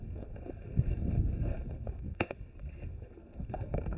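Wind buffeting the microphone with a low rumble, over rustling and handling noises from a rucksack being unpacked, including one sharp click about halfway through.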